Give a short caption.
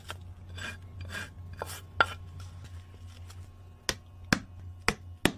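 Sharp clicks and taps of hand work with shoemaking tools on a layered shoe sole.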